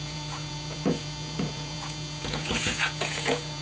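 Steady electrical mains hum, with soft handling sounds of cardstock and a glue stick: a sharp tap about a second in, a lighter one shortly after, and light rustling of card later on.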